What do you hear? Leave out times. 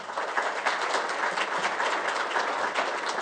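Audience applauding.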